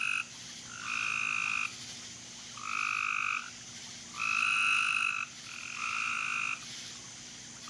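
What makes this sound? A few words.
frog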